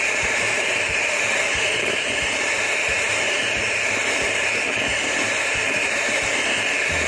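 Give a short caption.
Electric hand mixer running at a steady speed, a continuous whine as its beaters whisk eggs into a froth in a plastic bowl.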